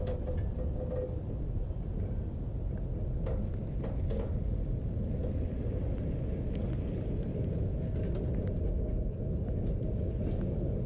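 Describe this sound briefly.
Vintage tram, Trondheim Sporvei no. 6, rolling slowly across the depot tracks.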